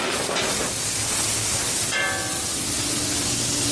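Blackened salmon fillets sizzling in olive oil in a hot cast iron pan, a steady hiss. A couple of light knocks come near the start, and a short metallic ring about two seconds in.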